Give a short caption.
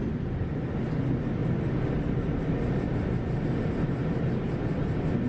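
Steady engine and road noise inside a moving city bus, with a faint whine that rises and falls briefly several times.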